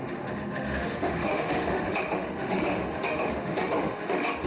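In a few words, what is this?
locomotive diesel engine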